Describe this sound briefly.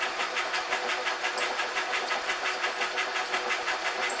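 Metal lathe switched on.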